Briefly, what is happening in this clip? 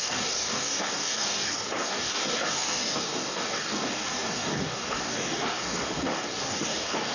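BR Standard Class 4 tank locomotive hissing steam as it pulls a train of coaches slowly away.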